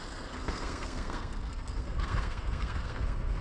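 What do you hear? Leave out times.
Mountain bike descending a bike-park dirt trail: tyres rolling and crunching over the ground, with repeated knocks and rattles from the bike over bumps, and wind rushing on the microphone.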